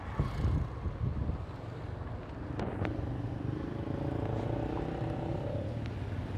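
A motor vehicle engine running steadily, with a low rumble, in outdoor street noise.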